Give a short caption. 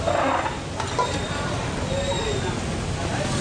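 Voices talking in a busy open-air kitchen.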